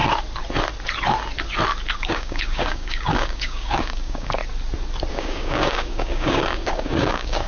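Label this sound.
chewing ice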